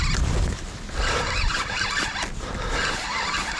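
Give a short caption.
Fishing reel being cranked steadily during a lure retrieve, a fluttering, zipper-like whir, over low wind rumble on the microphone.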